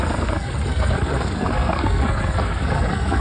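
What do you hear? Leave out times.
Helicopter rotor and engine noise with rotor wash buffeting the microphone: a steady, dense rushing with a chopping quality under it.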